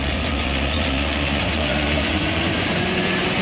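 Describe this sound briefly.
Case IH combine running.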